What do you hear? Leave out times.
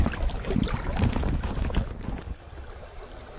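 Small stream running over its bed.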